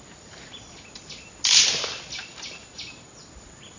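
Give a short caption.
A steady high-pitched insect drone.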